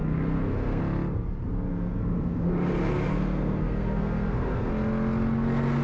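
Straight-piped Jeep Grand Cherokee SRT V8 exhaust under hard acceleration, heard from inside the cabin, the engine note rising in pitch through several long pulls.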